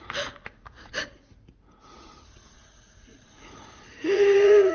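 A person's short, sharp breaths or gasps, then a steady hiss that slowly swells, ending in a loud held cry a little over four seconds in that cuts off suddenly.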